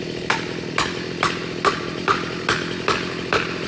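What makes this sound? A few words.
chainsaw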